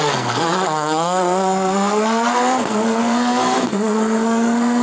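Rally car engine slowing for a hairpin, its pitch dropping briefly, then pulling away under hard acceleration with the pitch rising steadily.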